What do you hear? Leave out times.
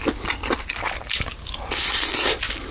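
Close-miked chewing and eating: dense crackly mouth sounds with a few louder crunches scattered through.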